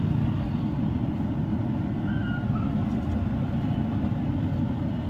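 Samosas deep-frying in a large kadai of bubbling oil, sizzling steadily over a continuous low rumble.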